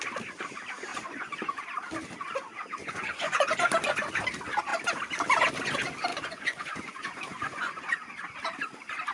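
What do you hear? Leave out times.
A large flock of white broiler chickens clucking and peeping in a continuous, overlapping chatter.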